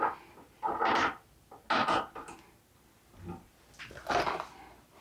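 Brass .223 rifle cases being handled at a single-stage reloading press: a few short clicks and knocks about a second apart as cases rattle in a plastic tub and are set against the press.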